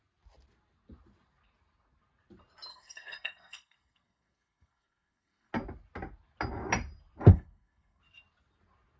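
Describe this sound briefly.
Aluminium ingots clinking and knocking against each other as they are shifted by hand, in three short bursts, the last the longest.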